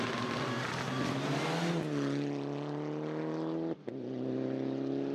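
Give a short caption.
Rally cars at full throttle on a tarmac stage, one after another: engines revving hard, the pitch climbing through each gear and falling back at every upshift, with the note breaking off abruptly several times as one car gives way to the next.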